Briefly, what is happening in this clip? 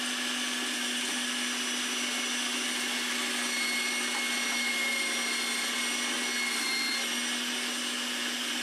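Electric vegetable shredder switched on and running steadily with a constant motor hum while zucchini is fed through its grating drum and shredded.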